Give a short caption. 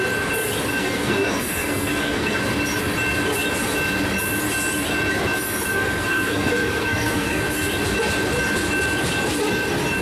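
Coal train of hopper cars rolling past: a steady rumble and clatter of steel wheels on the rails, with two steady high-pitched tones held throughout.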